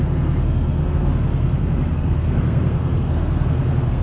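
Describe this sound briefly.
Steady engine and tyre drone of a Honda car driving on the road, heard from inside the cabin.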